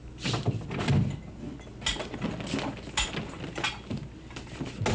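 A door being opened and shut, with a string of irregular knocks and clatters.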